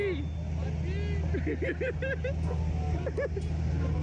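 A steady low engine drone with several voices talking over it.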